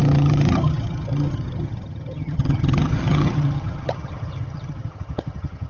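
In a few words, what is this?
motorcycle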